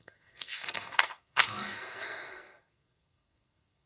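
A woman's breathing close to the phone microphone: a rough intake of breath, then a sharp click and a long exhale that fades out just before three seconds in.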